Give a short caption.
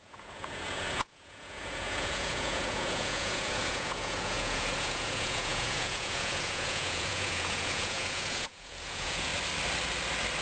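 Steady hiss of heavy wet snowfall pattering on surfaces, much like rain.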